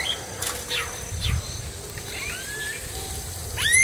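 Anis (anu birds) calling: several faint, short rising whistled calls, with a quicker run of louder calls near the end.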